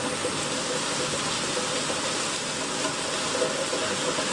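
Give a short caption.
Heavy rain pouring down steadily, a dense, even hiss of falling water.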